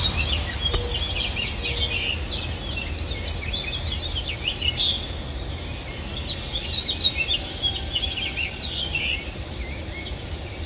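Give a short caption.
Outdoor garden ambience: many small birds chirping.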